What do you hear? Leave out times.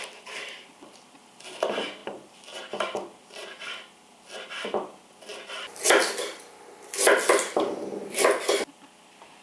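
Kitchen knife slicing peppers into julienne strips on a bamboo cutting board.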